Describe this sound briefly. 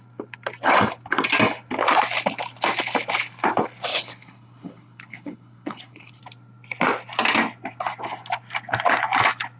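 Wrapping being torn off and crinkled and a cardboard trading-card box being opened by hand, in three bursts of tearing and rustling.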